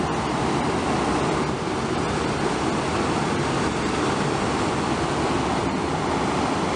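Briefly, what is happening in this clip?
Loud, steady rush of a muddy flash-flood torrent churning down a dry-wash arroyo channel.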